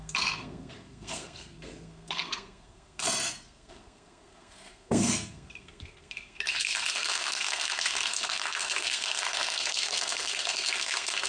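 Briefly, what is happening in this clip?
A few scattered clinks and knocks, one of them sharp and loud.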